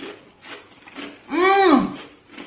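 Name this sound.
chewing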